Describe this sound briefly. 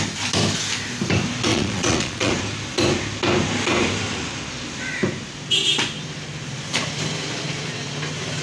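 Butcher's cleaver chopping through a mutton shoulder into a wooden log chopping block.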